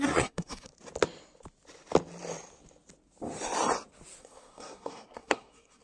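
Phone handling noise on its own microphone: rustles and scrapes with several sharp knocks as the phone is moved about and set against a wooden ledge.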